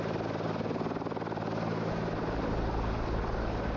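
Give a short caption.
Mil Mi-24V/35 Hind helicopter hovering and manoeuvring low, the loud, steady beat of its main rotor over the whine of its twin turboshaft engines.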